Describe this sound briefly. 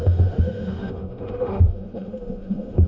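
Scuba diver breathing underwater through a regulator.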